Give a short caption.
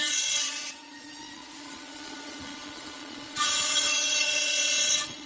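Tenoning machine's router spindle running with a steady high whine.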